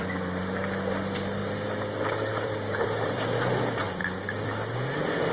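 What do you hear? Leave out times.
ATV engine running at a low, steady speed as the quad rides over a rocky dirt trail.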